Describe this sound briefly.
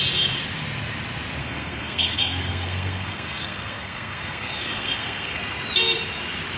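Road traffic on waterlogged streets.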